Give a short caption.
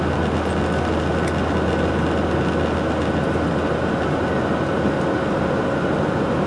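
Steady drone of jet engines and airflow inside an airliner cabin in cruise flight, with a low hum underneath.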